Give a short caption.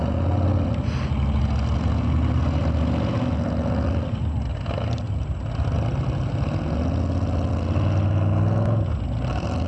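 Off-road 4x4 truck engines running and revving, the pitch rising and falling several times as the trucks work through mud and snow.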